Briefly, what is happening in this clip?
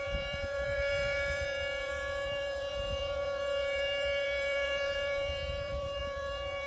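Hor Siro-drone outdoor warning siren sounding a steady tornado-siren alert tone of several pitches at once, its loudness slowly swelling and easing.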